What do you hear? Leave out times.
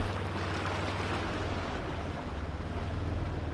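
Off-road utility vehicle's engine running steadily at low speed as it drives through a flooded, muddy pond, with muddy water splashing and churning against its side.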